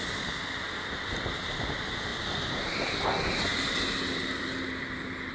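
Wind buffeting a headphone microphone in a steady rumble, with road traffic passing; a faint steady engine hum joins about two-thirds of the way through.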